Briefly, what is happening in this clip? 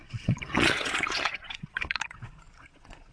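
Water gurgling and rushing as picked up by an underwater camera, with irregular splashy surges and sharp knocks scattered through.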